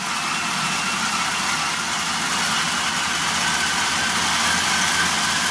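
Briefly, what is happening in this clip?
A treadmill belt and motor running at speed under a wooden model steam locomotive whose wheels, rods and wooden gears whir along: a steady whirring with a faint high whine that creeps up in pitch.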